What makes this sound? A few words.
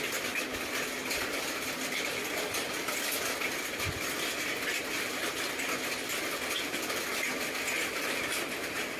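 rain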